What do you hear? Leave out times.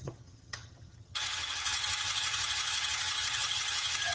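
Echo 'Classic Rail' toy Christmas locomotive, switched on with its shell off.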